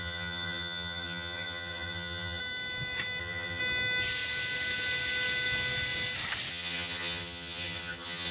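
Throttle body of an Audi A4 B5's 1.6 ADP engine giving a steady high-pitched buzzing whine with the key turned, a sound that has appeared since the throttle body was cleaned. A hiss comes in about halfway, the whine cuts off about six and a half seconds in, and a few sharp clicks follow.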